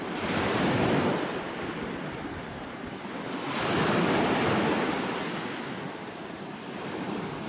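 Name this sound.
waves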